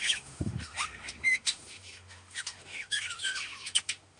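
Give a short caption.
Female budgerigar chattering close up: a rapid run of chirps, clicks and short squawks, with a couple of brief lulls.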